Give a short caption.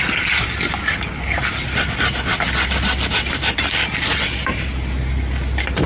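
Close handling noise of rustling and scraping, coming in louder spells, with a few sharp clicks or knocks.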